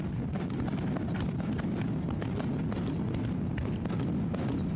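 Aerial firework shells bursting in quick succession: a continuous low rumble of overlapping booms, with many sharp pops and crackles.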